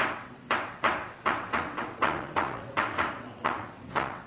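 Chalk tapping and scratching on a chalkboard while writing, about a dozen quick, uneven taps at roughly two to three a second.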